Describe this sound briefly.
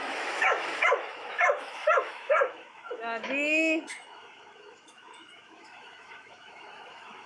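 Heavy typhoon rain pouring steadily.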